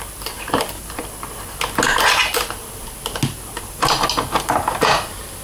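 Small hard clicks and taps of a screwdriver working out the screws that hold an iMac's internal speaker and fan. They come irregularly, with a quick cluster about one and a half seconds in and the sharpest knocks near the end.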